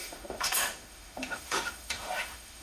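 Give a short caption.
A utensil stirring onions and garlic frying in olive oil in a pan, with scattered scrapes and knocks against the pan over a light sizzle.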